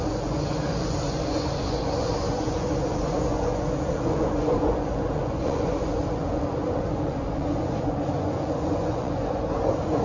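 MTR Island Line Q-Train (CRRC Qingdao Sifang electric multiple unit) running, heard from inside the carriage: a loud, steady rumble of wheels and running gear with an even low hum.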